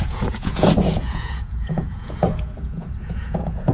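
Scattered light clicks and scrapes of a plastic PVC bulkhead fitting being drawn on a string out through a hole drilled in a plastic rain barrel and handled against the barrel wall, over a low steady hum.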